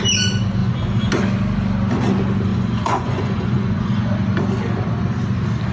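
A metal spoon stirring chicken and capsicum pieces in a non-stick wok, with a few scrapes and clicks against the pan and one sharp knock about two and a half seconds in. A steady low hum runs underneath.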